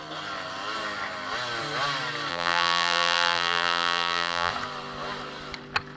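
Two-stroke dirt bike engine revving up and down under throttle on a steep muddy climb, then settling to a steady pitch about four and a half seconds in, with a single sharp knock shortly after.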